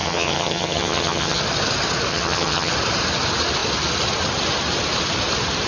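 Water pouring from inlets into concrete trout-farm raceways: a steady, even rushing noise that stops abruptly just after the end.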